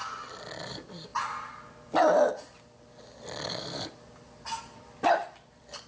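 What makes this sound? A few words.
dog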